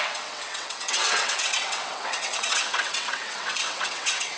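Light metallic clinks and taps, many in quick succession, as metal parts and tools are handled, over a steady hiss.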